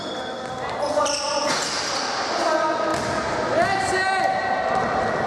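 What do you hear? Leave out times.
Basketball game on a hardwood gym court: a ball bouncing on the floor, high sneaker squeaks and players calling out, echoing in the hall.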